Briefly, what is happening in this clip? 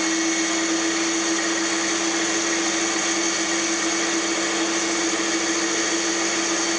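Small bench metal lathe running steadily under a cut, with a constant hum and high whine from the motor and drive, as the cutting tool turns down the diameter of a metal shaft to fit its bearings.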